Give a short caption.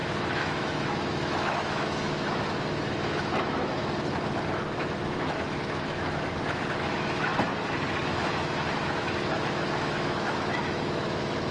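Diesel engine of a Komatsu PC490 long-front demolition excavator running steadily under load, over continual crunching and cracking of masonry and rubble breaking and falling as the building is torn down.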